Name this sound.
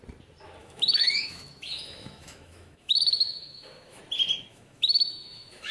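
finch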